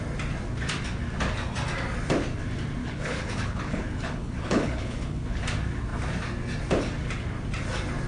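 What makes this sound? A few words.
footsteps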